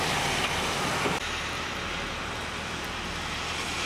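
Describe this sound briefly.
Rain and traffic on wet streets: a steady hiss of rain and tyres spraying through water as vehicles, a tanker truck among them, drive past.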